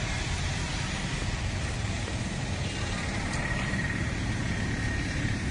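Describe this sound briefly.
Steady outdoor background noise with a low rumble of traffic.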